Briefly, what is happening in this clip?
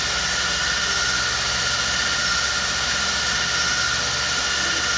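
Steady background machine noise: a low hum with a faint steady whine above it, under an even hiss, like a fan or air conditioner running in the room.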